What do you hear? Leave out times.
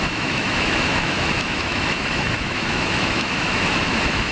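Whitewater rapid rushing over boulders: a loud, steady roar of churning water.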